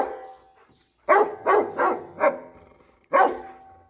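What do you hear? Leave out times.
Rottweilers squabbling.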